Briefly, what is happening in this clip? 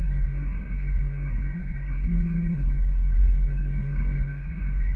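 Fishing boat's engine running with a steady drone on deck.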